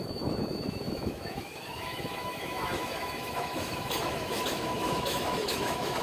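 R142A New York City subway train pulling out of the station: its traction motors give a whine that rises in pitch as the train picks up speed, over the rumble of the wheels, with repeated clicks from the wheels over the rail joints in the second half.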